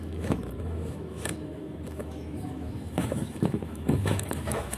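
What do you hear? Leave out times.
Irregular light clicks, taps and scuffs on a plastic hamster container, close to the microphone.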